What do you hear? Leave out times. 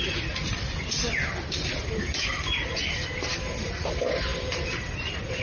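Outdoor rural ambience: birds chirping now and then in short falling calls, with scattered light clicks and knocks, over a steady faint high-pitched hiss.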